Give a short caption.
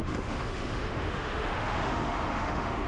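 Steady wind rush buffeting a handlebar-mounted camera on a mountain bike riding fast on a road.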